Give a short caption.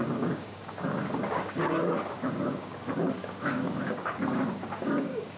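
Puppies play-fighting, giving a string of short vocal sounds, some of them brief whines that rise and fall in pitch.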